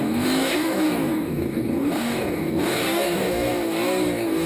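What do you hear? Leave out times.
Off-road truck's engine, heard from under the chassis, revving up and easing off over and over as it drives hard on dirt, over a constant rush of wind and dirt noise.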